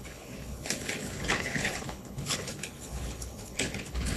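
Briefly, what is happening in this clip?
HO-scale model locomotives running along the track.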